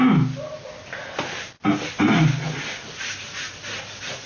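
A felt whiteboard duster wiping across the board in faint, repeated rubbing strokes, about three a second in the second half. Two short voiced sounds from the man come near the start and about two seconds in.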